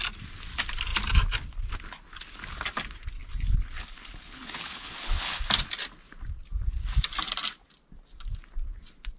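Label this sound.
rustling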